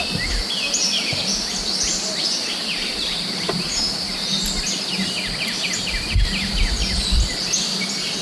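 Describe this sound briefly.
Outdoor nature ambience: birds chirping and trilling in short repeated phrases over a steady high-pitched insect buzz. A few low thumps come through.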